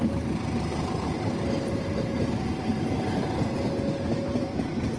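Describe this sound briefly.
A passenger train hauled by a CC 204 diesel-electric locomotive rolls past with a steady rumble of wheels on the rails.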